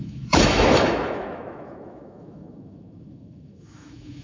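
A single shot from a 7mm Remington Magnum rifle with a muzzle brake: one sharp crack about half a second in, followed by an echo trailing off over about a second and a half.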